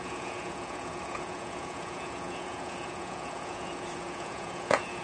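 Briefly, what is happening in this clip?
Steady hum of a window air-conditioning unit running, a constant drone with a few held tones.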